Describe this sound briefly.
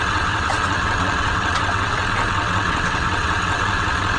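Truck engine idling steadily, with a few brief knocks over it.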